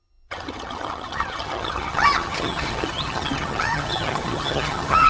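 Lakeshore ambience starting about half a second in: water washing at the shore, with birds giving short rising-and-falling cries every second or so.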